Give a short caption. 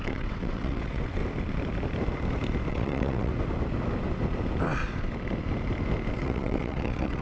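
Honda CRF250L dual-sport motorcycle's single-cylinder engine running steadily at cruising speed, mixed with heavy wind rumble on the camera microphone.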